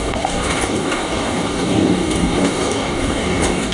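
Heavy rain falling steadily, with one sharp click about a third of a second in.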